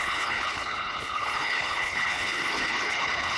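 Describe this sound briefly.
Simulated diesel truck engine from the sound unit of a radio-controlled Kenworth W900 scale truck, running steadily with the level swelling and easing a few times as the truck creeps along.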